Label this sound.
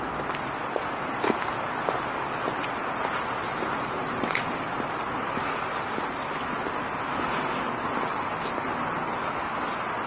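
insects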